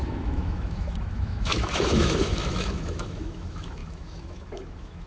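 Water splashing around a landing net holding a musky alongside a boat, with one louder splash about two seconds in, over a steady low rumble.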